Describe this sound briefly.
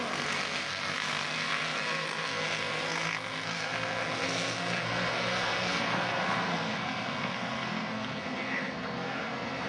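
Engines of several racing karts running hard at speed on a sprint track, a dense continuous buzz that swells and eases a little as the pack passes.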